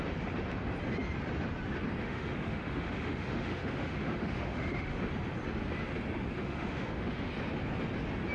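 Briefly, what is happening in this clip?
CSX freight train with GE diesel locomotives rolling past: the engines run with a steady low sound over the wheels' clicking on the rails.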